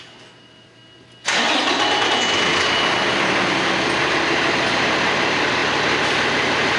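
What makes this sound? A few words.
fire pump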